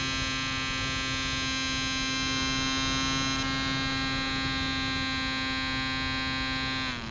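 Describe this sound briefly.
Wind rushing over the onboard camera's microphone on a Bixler 2 RC plane in flight.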